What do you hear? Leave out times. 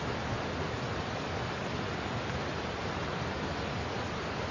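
Steady rushing of water, an even hiss with no pauses.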